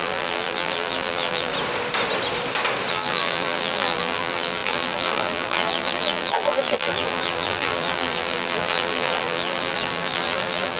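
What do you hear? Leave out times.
Steady rain hiss, with chickens clucking now and then over it.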